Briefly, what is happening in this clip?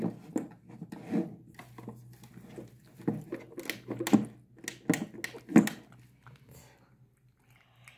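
A cat eating porridge from a small bowl.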